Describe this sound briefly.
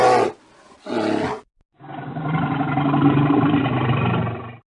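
Dubbed animal roars and growls on a loop: two short roars.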